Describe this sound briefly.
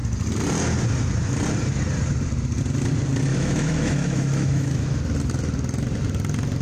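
Honda Twister's single-cylinder four-stroke engine, bored out to 288 cc with a 3 mm oversize piston, high compression for ethanol and a high-overlap cam, running through an aftermarket 969 exhaust. It runs loud and steady, with small changes in revs.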